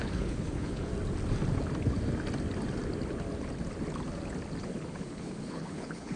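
Wind noise on the microphone over open water, with water lapping around a kayak, gradually easing.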